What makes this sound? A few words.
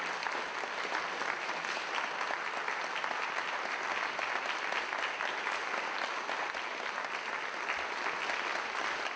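applause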